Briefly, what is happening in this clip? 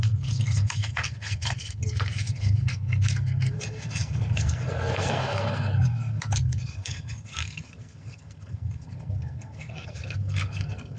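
Origami paper being folded and creased by hand: crisp crackles, rustles and rubbing as fingers press and slide along the folds, with irregular small clicks. A steady low rumble runs underneath.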